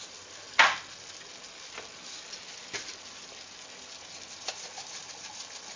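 Mushroom sauce simmering in a frying pan, a faint steady sizzle with a few small pops, and one sharp knock about half a second in.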